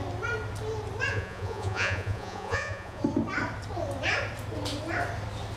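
Children's voices chattering and calling out in the background, some high-pitched, over a steady low hum.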